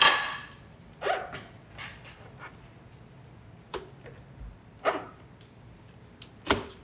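Kitchen clatter: several short, sharp knocks and clacks a second or so apart, from bowls, utensils and a food processor being handled on a counter.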